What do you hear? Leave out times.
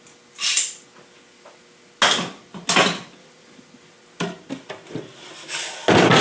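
Bar clamps being loosened and taken off a glued-up pine box.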